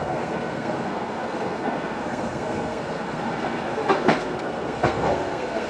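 A class tram running along the light rail track with a steady rumble, then about two-thirds of the way through three sharp wheel clicks as it rolls over points and rail joints.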